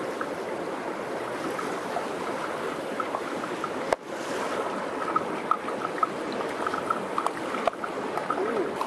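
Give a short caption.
Steady rushing of a fast mountain river, with a few faint clicks, and the sound cutting abruptly a few times.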